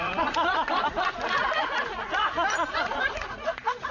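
A group of young men laughing together, several voices overlapping in continuous laughter and chatter.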